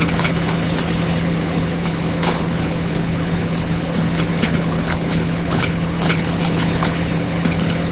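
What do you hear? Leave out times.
Aluminium foil crinkling and crackling as a foil parcel holding a grilled mackerel is opened out, with a few light clicks later as it is handled, over a steady low hum.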